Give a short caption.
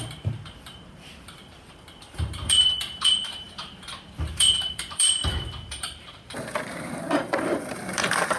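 Children on a metal-pipe climbing frame: scattered thumps and clanks as they swing and land, some leaving a short metallic ring.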